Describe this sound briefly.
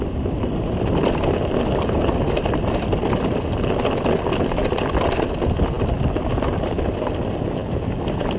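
Mountain bike descending a dirt trail.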